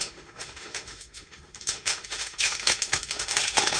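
Small clear plastic packaging bag crinkling and rustling as it is handled and opened, with irregular light clicks, busier in the second half.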